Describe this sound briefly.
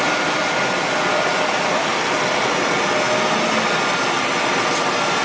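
Large wheel loader's diesel engine running hard under load, a steady, loud, even noise, with a faint high whine slowly rising and falling above it.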